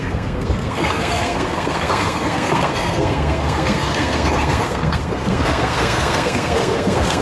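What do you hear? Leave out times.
Small waves lapping and splashing at the water's edge, a steady irregular wash with a faint low rumble underneath.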